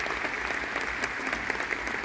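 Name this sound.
crowd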